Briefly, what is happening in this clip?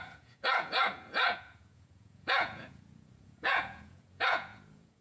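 Small dog barking at a neighbour: about forty short, sharp, high-pitched barks in runs of two to five with short pauses between them.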